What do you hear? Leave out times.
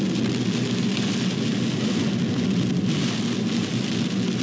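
Heavy typhoon rain.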